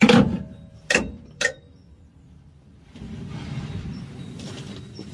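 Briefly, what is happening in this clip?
Telephone booth sounds.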